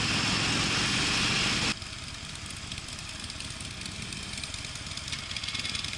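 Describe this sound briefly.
Harley-Davidson Street Bob's V-twin engine running on the move, under a steady rush of wind over the microphone.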